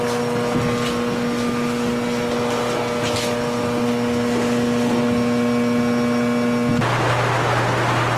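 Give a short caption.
Steady electrical hum with a clear pitch and several faint overtones.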